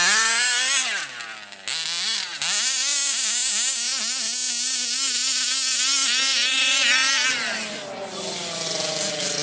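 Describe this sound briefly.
Small engine of a radio-controlled buggy revving up and down over and over as it is driven, its pitch repeatedly rising and falling.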